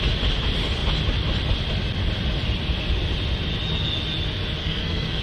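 Double-stack intermodal freight train's well cars rolling past, a steady noise of steel wheels running on the rails.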